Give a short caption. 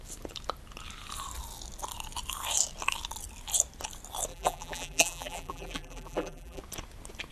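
Close-miked biting and chewing of soft, foamy vegan marshmallows: many quick, wet, sticky clicks and lip smacks that come in clusters.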